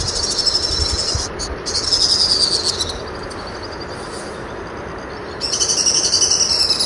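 An animal's high, buzzy trill, repeated in several stretches of one to two seconds, each sliding slightly down in pitch, over a steady background hiss, with a few low thumps near the start.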